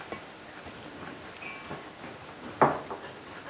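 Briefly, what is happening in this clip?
Hands tossing a dressed herb salad in a stainless steel bowl: faint rustling of the leaves with a few small clicks, and two sharp taps against the bowl.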